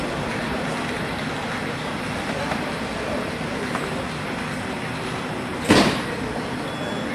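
Double-deck regional express train hauled by a class 111 electric locomotive rolling away along the platform, a steady rumble of wheels on track. A little past the middle comes one short, loud bang.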